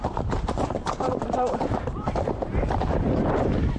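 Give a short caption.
Horses' hooves on a dirt track: a continuous, irregular patter of hoofbeats from the ridden grey horse and the horse just ahead, with a low rumble of movement and wind underneath.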